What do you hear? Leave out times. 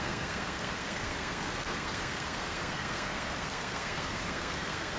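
Steady rain falling, a continuous even hiss.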